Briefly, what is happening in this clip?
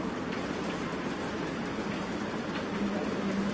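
Steady rushing background noise in a room, with a few faint clicks and taps of chalk writing on a blackboard.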